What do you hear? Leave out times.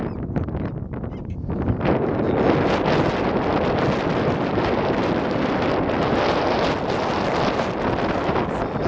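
Strong, cold wind ahead of an approaching storm buffeting the microphone.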